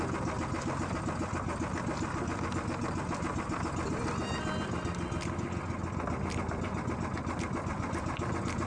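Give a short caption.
Fishing boat's engine running steadily, with an even, rapid pulsing beat.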